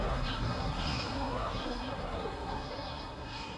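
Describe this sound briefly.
Small birds chirping and twittering in short, quick calls over a soft background hiss, fading out gradually.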